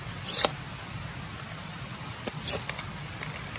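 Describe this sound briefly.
Steady high-pitched trill of night insects runs throughout. Over it come small cooking-handling noises.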